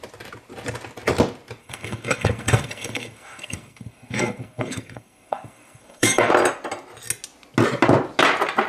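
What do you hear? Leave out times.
Metallic clicks and clinks of snap-ring pliers and a large steel snap ring being worked off a tractor clutch part.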